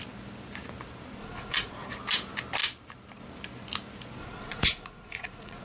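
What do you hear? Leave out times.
Slide of a Rock Island M1911 .45 pistol being worked along its frame during reassembly.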